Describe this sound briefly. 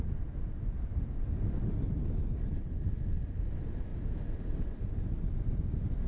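Car driving along: a steady low rumble of road and wind noise, with wind buffeting the microphone.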